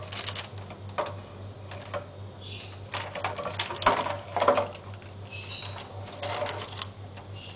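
A lutino peach-faced lovebird pushing a cardboard tube around a paper-lined plastic tray: irregular tapping, knocking and paper rustling, with three short high-pitched calls from the bird, the last near the end.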